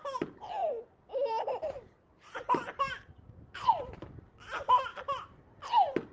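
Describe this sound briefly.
A baby boy laughing in repeated short bursts of high-pitched giggles and belly laughs.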